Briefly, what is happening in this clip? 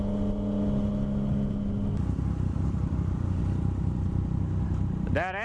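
Yamaha FZ-09's three-cylinder engine under way at a steady speed, its even note holding for the first two-thirds.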